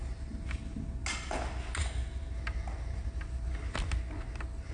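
Clinks and knocks of altar vessels, chalices and glass cruets, being handled on the stone altar. There are a few separate sharp strikes, the loudest about two seconds in, over a low steady hum.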